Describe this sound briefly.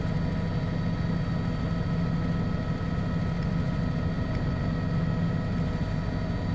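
Steady drone of a helicopter's turbine engine and rotor, a low rumble with a constant high whine.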